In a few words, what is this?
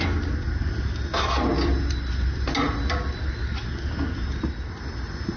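tongs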